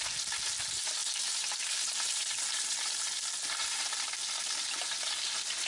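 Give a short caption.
Food frying in hot oil in a pan: a steady sizzle dense with small crackles and pops.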